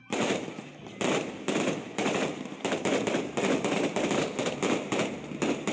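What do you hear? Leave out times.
Fireworks display.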